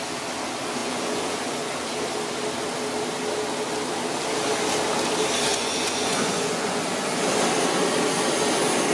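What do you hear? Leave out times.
Steady rushing noise of running kitchen equipment, with a constant low hum underneath.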